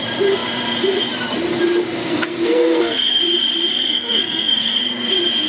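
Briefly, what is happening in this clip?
Bandsaw cutting through a thick wooden block, the blade running with shifting squealing tones as it cuts.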